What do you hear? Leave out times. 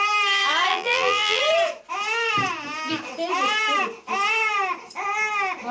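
Newborn baby crying.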